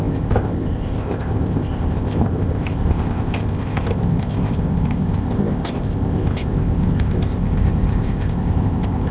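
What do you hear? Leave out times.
Heavy truck engine of a Sisu E12 480 slurry pump-loader (Mack engine) running steadily.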